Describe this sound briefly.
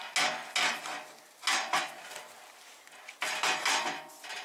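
Rusty scrap iron pieces being handled and dropped onto a scrap pile.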